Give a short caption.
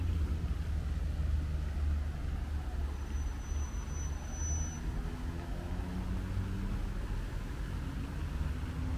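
City street traffic with a steady low rumble. Several vehicle engines rise in pitch as they pull away and accelerate past, one after another.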